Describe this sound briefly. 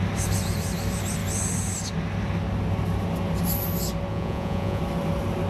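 A steady low hum, with two bursts of high hissing.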